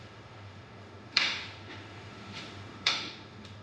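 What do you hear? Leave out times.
Metal tire spoons clanking against the wheel rim as a dirt bike tire bead is levered on.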